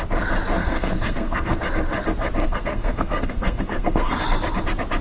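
A plastic scratcher scraping the latex coating off a scratch-off lottery ticket in rapid, continuous strokes.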